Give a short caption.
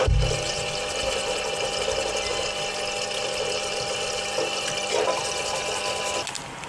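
A parts-washer pump hums steadily while fluid runs through a flow-through brush scrubbing a greasy metal gear housing.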